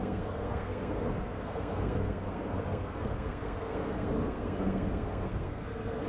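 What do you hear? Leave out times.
Electric go-karts running at a governed, slow pace, giving a steady hum of several even tones over a low rumble of wind on the microphone.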